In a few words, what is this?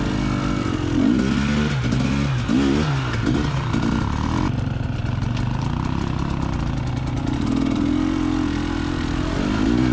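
motorcycle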